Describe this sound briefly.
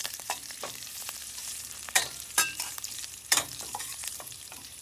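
Cumin, mustard seeds and curry leaves sizzling in hot oil in a stainless steel kadai for a tempering, stirred with a metal spoon.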